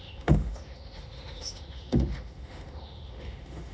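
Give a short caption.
A kayak being paddled.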